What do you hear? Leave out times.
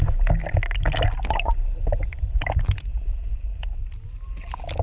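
Water sloshing and gurgling around an action camera held at or under the surface, with a steady low rumble and irregular splashes and clicks. A few faint tones that bend in pitch sound through the water noise.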